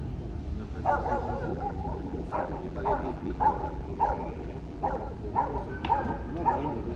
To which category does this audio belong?
Sound effects > Animals